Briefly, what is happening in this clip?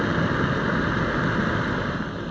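Kovea TKL-N894 butane gas lantern being lit.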